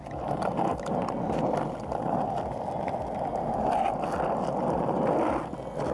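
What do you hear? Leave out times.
Skateboard wheels rolling over an asphalt path: a steady rough rumble with occasional short clicks.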